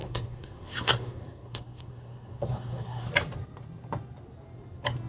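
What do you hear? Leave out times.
Hands handling wires and transformers on a metal chassis plate: scattered clicks, knocks, clinks and rustling.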